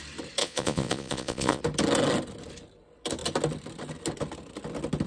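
Two Beyblade X Wyvern Gale tops spinning and colliding in a clear plastic stadium: a rapid, irregular clatter of hits and clicks, with a brief lull about two and a half seconds in.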